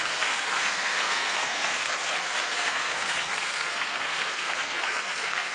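Studio audience applauding steadily, tapering off a little near the end.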